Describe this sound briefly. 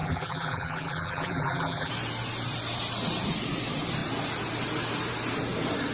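Pressure washer jet blasting a jet ski's fiberglass hull: a steady loud hiss of spray over a low hum.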